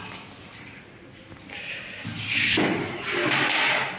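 Plastic spice box being opened: its plastic lid scraped off and handled, heard as two short scraping rustles in the second half.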